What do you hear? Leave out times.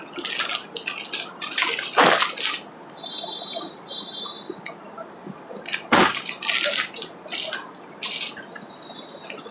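Clear plastic packaging on bundled clothing packs crinkling and rustling as the packs are handled, with four sharper knocks among the crackle.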